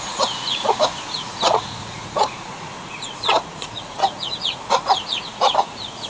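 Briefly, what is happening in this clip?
Chicks peeping in quick runs of high, falling notes.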